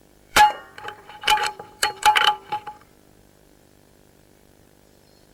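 Metal clanging: a sharp strike about half a second in, then a quick run of clinks and clangs that ring on at a fixed pitch, dying away about three seconds in.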